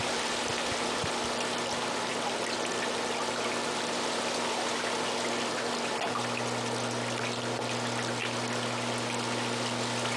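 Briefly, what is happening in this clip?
Steady rushing hiss like running water, with a low steady hum underneath.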